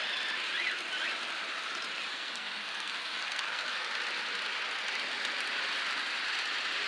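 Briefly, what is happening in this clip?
Model train running on plastic roadbed track: the small electric motor of the steam locomotive whirring, with the wheels of the passenger cars rattling over the rails.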